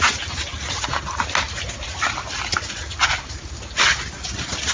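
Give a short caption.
Irregular patter of dripping water and small ticks around a hail-covered yard.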